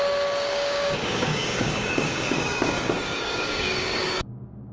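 Loud, steady rushing noise with a few faint steady tones and light clicks through it, cutting off suddenly near the end.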